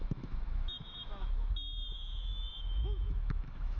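Referee's whistle blown for half-time: a short blast about a second in, then a longer blast lasting about a second and a half. A low rumble of wind on the microphone runs underneath.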